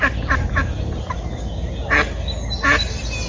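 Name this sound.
duck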